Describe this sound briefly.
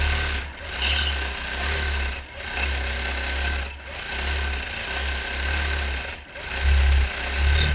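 Longarm quilting machine stitching.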